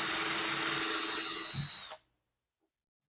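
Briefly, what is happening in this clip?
Electric drill with an eighth-inch bit drilling screw holes in a PVC pipe.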